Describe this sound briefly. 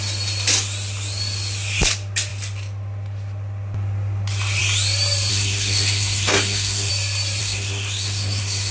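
Small rechargeable toy RC helicopter with twin stacked rotors, its little electric motors whining in flight, the pitch rising and falling over and over, with occasional sharp knocks.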